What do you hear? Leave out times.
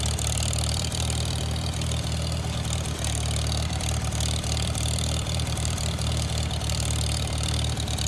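1953 Farmall Super M's four-cylinder engine running steadily as the tractor drives along, heard close to its upright exhaust stack.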